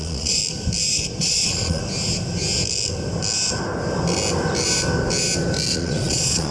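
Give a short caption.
Cicadas buzzing in rapid, repeating pulses. Under them.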